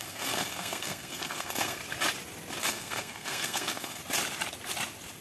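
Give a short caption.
Dry, dead banana leaves rustling and crackling as they are pulled and cut from the plant, with several sharp cracks.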